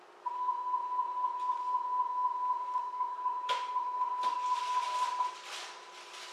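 Door-closing warning tone of a Hamburg DT3-series U-Bahn car: one steady high beep, starting about half a second in and lasting about five seconds. Near its second half comes a sharp click and then clattering noise from the doors closing.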